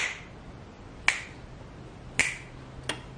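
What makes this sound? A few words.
finger snap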